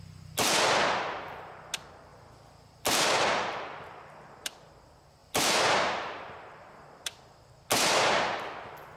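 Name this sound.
rifle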